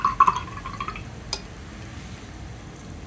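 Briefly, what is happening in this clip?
Mostly near silence.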